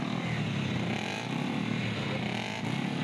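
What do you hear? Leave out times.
Classic racing motorcycle engines running on the spot, throttles blipped over and over.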